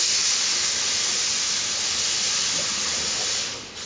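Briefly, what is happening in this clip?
Steam tank locomotive (C12 66) venting steam from its cylinder drain cocks as it starts to move.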